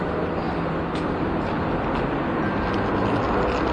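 Steady background rumble and hiss of a railway station entrance hall, with a faint low hum and a few faint clicks.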